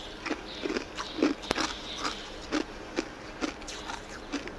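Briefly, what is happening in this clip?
A chunk of clear ice being bitten and chewed close to the mouth.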